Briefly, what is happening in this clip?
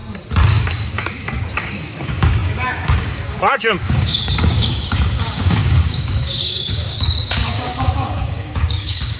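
Basketball game on a hardwood gym floor: a ball dribbling, short high squeaks of sneakers, and the voices of players and onlookers.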